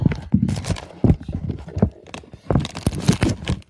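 Recording device being picked up and moved by hand: fingers rubbing and knocking on the microphone in a fast, irregular run of clicks, scrapes and bumps.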